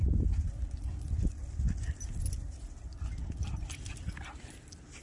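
Footsteps crunching and thumping in deep snow, heaviest in the first half-second and then fading, with a few separate steps after.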